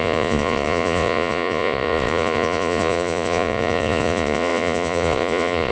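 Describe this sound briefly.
Moulinex electric hand mixer running steadily, its beaters whipping butter in a glass bowl into a condensed-milk buttercream.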